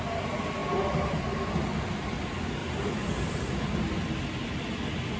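N700A Shinkansen bullet train running along the station tracks: a steady rumble of wheels on rail and running noise, with faint steady tones on top.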